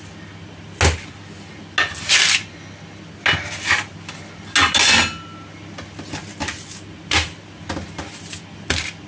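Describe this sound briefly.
Kitchen handling noise while bread dough is shaped and divided.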